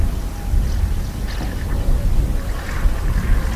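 Uneven low rumble of wind buffeting the microphone, swelling and fading, as a Grob G109 motor glider touches down and rolls out very quietly in a glide, with little engine sound.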